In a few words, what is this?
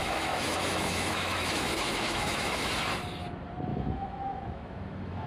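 hiss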